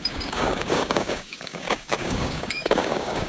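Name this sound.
footsteps in snow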